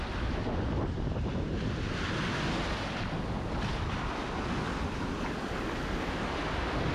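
Small Atlantic Ocean waves breaking and washing foamy up a sandy beach, a steady surf hiss that swells about two seconds in, with wind buffeting the microphone in a low rumble.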